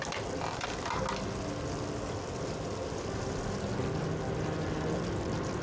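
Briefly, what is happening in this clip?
Tomato sauce simmering in a frying pan, a steady bubbling hiss.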